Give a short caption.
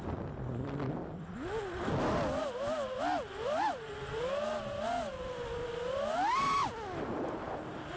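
5-inch FPV quadcopter's brushless motors and propellers whining, the pitch sweeping up and down quickly with the throttle through flips and dives, over a rush of air noise.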